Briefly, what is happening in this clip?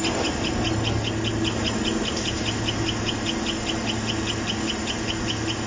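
GMC Yukon V8 engine running steadily, with a fast, even ticking over a low hum; the engine's owner presents it as having a problem.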